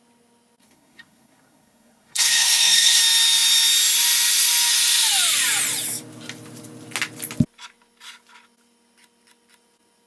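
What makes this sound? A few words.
power tool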